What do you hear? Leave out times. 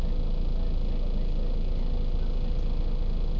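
Double-decker bus engine idling, heard from inside on the upper deck: a steady low rumble with a faint whine.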